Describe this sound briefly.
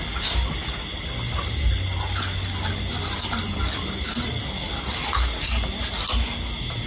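Puppies moving about and eating small treats off a tiled floor: scattered light clicks and taps of claws and mouths on tile.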